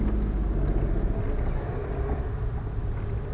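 Low, steady rumble of a car's engine and tyres heard from inside the cabin in slow traffic. It grows louder just after a short click at the start.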